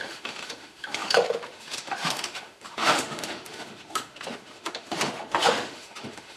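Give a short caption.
Irregular clatters, knocks and scrapes of hard plastic parts and hoses being handled, wiggled and pulled loose in a car's engine bay.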